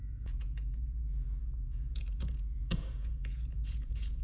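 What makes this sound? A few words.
ratchet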